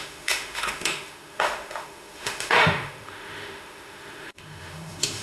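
Scattered light clicks and taps of small tools and test-meter probe leads being handled on a glass-topped workbench, the loudest knock about three seconds in.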